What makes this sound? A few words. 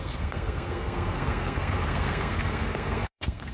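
handling noise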